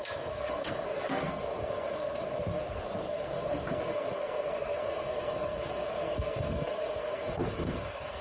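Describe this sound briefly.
One-third-scale miniature steam locomotive standing and hissing steam steadily, with a constant tone inside the hiss and a few sharp metallic clanks.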